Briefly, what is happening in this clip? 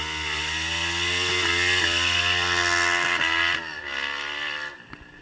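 Honda CB500 motorcycle engine revving hard with the rear wheel spinning in a smoky drift.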